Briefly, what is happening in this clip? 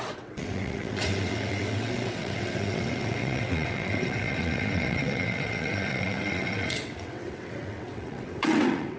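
Steady running drone of the motorised spindle rig turning a cricket bat while thread is wound onto its handle.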